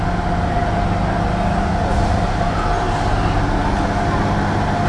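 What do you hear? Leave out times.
A stationary transit bus with its engine running.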